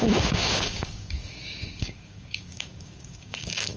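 Clear plastic bag of small candies handled close to the microphone: crinkling with a few sharp clicks scattered through it.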